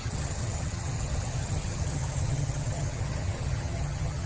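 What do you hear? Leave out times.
Outdoor ambience.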